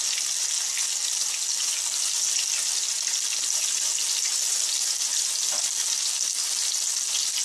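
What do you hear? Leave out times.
Flour-coated pork chops frying in hot oil in a skillet, pieces just laid in: a steady sizzle with fine crackling.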